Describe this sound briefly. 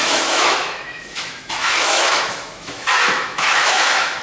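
A trowel scraping tile mortar: a run of rasping strokes as mortar is scooped from a bucket and spread on the floor.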